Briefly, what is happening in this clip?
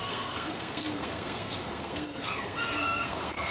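House sparrows chirping.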